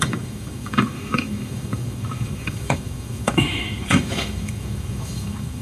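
Scattered light clicks and taps of a metal scoop against a mini waffle maker as batter is dropped in and the lid is shut, with one sharper knock a little past four seconds in.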